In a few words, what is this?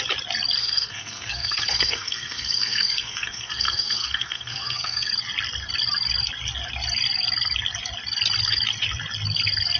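stream water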